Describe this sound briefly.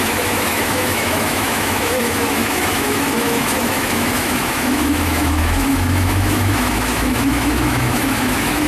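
Heavy rain falling steadily on a street.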